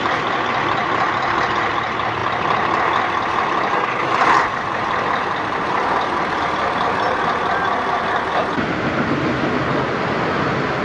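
Heavy trucks running on a muddy road: a steady engine and road noise, with one short sharp knock about four seconds in.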